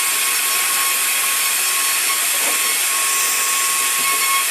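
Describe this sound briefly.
CNC router spindle running at high speed, its carving bit cutting relief patterns into a wooden panel: a steady high-pitched whine over a hiss. The whine swells and fades at intervals as the bit works through the cut.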